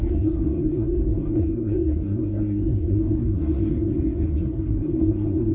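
Jet airliner's cabin during taxi, heard from a window seat: the engines and cabin give a steady, even drone with one constant tone over a low rumble.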